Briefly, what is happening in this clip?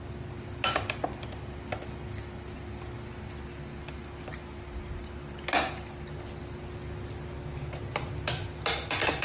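Scattered clinks and taps of a metal spoon and tableware (a ceramic bowl and plate on a table), irregular and spread out, over a steady low hum.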